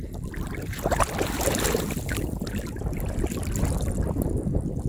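Water splashing and bubbling around a swimmer who ducks his head underwater, close to the camera at the surface. The splashes are thickest about one and a half seconds in, over a steady low rumble.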